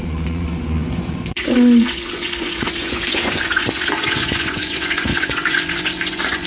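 Hot oil sizzling and crackling as balls of dal dough deep-fry in an iron kadhai, with a few sharp ticks of a slotted spoon against the pan. The sizzling comes in abruptly about one and a half seconds in, after a quieter stretch with a low hum, and a short voice sounds just as it starts.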